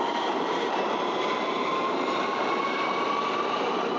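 New York City Subway Q train pulling out of the station and running off down the tunnel: a steady, loud rumble of steel wheels on the rails, with a thin whine that rises slowly in pitch as it gathers speed.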